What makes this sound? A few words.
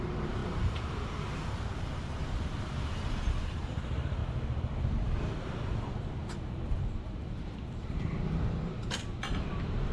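road vehicle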